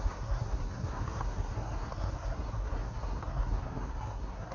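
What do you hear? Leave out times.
Bicycle tyres crunching over a loose gravel trail, a dense patter of small ticks, with wind rumbling on the microphone of the moving bike.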